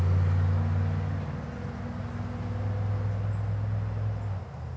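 A loud, steady low mechanical drone, like a motor running, that shifts slightly in pitch about one and a half seconds in and drops away suddenly near the end.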